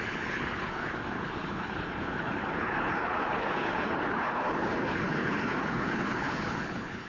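Steady outdoor rumble and hiss, like wind or distant engine noise, swelling about three and a half to four and a half seconds in and fading out at the end.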